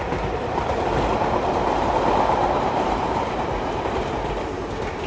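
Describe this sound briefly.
A train passing.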